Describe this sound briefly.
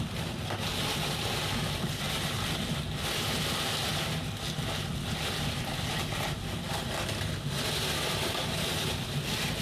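A steel pot of egusi soup simmering on a gas stove with a steady hiss.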